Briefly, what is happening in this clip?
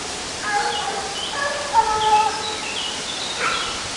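A pack of hunting hounds baying on a wild boar's trail.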